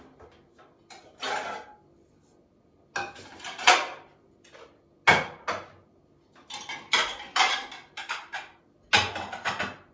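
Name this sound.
dishes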